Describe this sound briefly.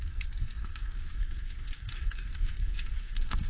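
Underwater ambience picked up by a diver's camera: a steady high crackle of tiny clicks over a low rumble.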